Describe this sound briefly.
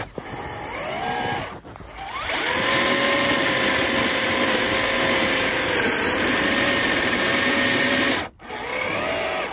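Electric motors and geared drivetrains of RC off-road crawlers whining as they drive through deep snow.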